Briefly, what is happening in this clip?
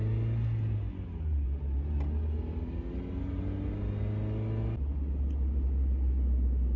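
A car engine accelerating, rising in pitch and dropping back several times as it pulls through the gears, over a heavy low road rumble.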